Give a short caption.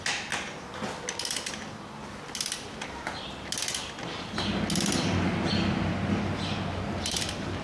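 Socket ratchet clicking in short runs as it is swung back and forth, tightening spark plugs into the cylinder head.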